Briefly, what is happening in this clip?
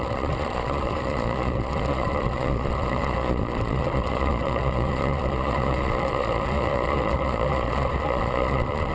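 Steady, loud wind rush buffeting the microphone of a handlebar-mounted camera on a road bike riding fast.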